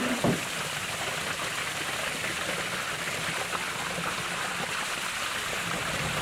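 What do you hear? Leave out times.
A strong stream of water pouring and splashing onto a large fish and a metal tray as the fish is rinsed by hand.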